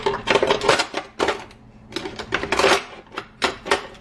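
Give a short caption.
Metal cutlery and wooden and ceramic utensils clinking and knocking as they are set into a bamboo drawer organizer, in irregular clusters of clatter with short pauses between. A low steady hum runs underneath.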